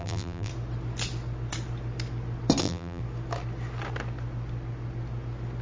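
Small cardboard candy boxes handled and knocked against each other: a run of light taps and rustles, the loudest about two and a half seconds in, over a steady low hum.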